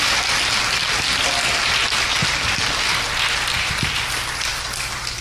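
Congregation applauding, an even patter of many hand claps that slowly dies away towards the end.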